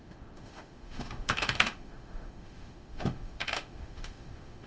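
Typing on a computer keyboard: two short runs of keystrokes, one about a second in and another a little after three seconds.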